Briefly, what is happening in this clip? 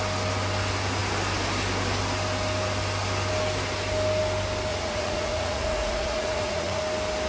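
Vacuum cleaner running steadily.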